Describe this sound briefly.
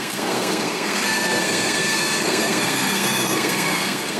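Machine tool cutting stainless steel furniture-handle parts under flood coolant.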